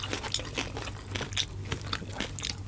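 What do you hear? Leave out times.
Chewing and wet mouth sounds of people eating roast suckling pig, with many short smacks and clicks and the soft tearing of the meat being pulled apart by hand.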